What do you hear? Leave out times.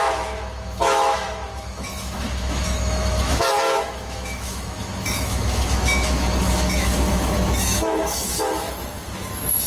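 CSX GP40-2 diesel locomotive's Nathan K5LA five-chime air horn sounded as a horn show.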